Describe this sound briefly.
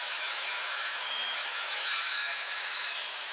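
Benchtop table saw running and ripping a board: a steady motor whine with cutting noise.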